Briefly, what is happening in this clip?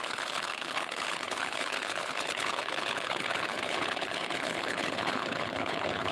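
Supercharged V8 Funny Car drag-racing engines running loud.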